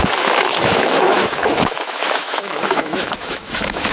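Rustling and handling noise close to the microphone, from gloved hands and clothing moving on the camera pole, with three sharp knocks: about a quarter second in, just before two seconds in, and near the end.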